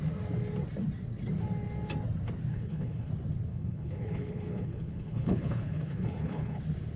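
Steady low rumble of a boat's engine running at idle under wind, with four short, flat-pitched squeaks in two pairs.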